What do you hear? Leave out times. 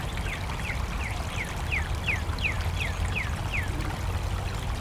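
Shallow water trickling and flowing steadily.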